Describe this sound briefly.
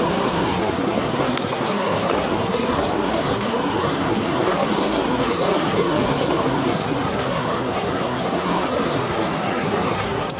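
A mountain river rushing steadily over its bed: a loud, even wash of flowing water.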